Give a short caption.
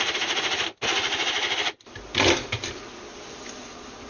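Bullet-style personal blender grinding steeped hibiscus flowers with some of their liquid.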